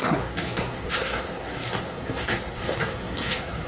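A few faint knocks and taps from someone moving about and handling things, the two loudest just after the start, then scattered lighter taps.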